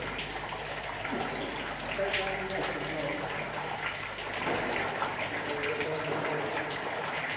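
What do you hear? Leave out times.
Water splashing and rushing steadily in a narrow cave passage as mud-covered cavers work their way through liquid mud. Their muffled voices come through at times.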